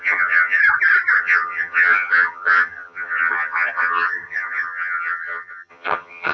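A flock of waterfowl calling at a lake: many short, overlapping calls one after another. About six seconds in the calls thin out and a run of short sharp ticks begins.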